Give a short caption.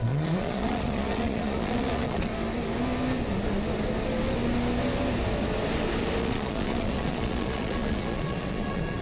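Rally car engine at speed, heard from inside the cockpit.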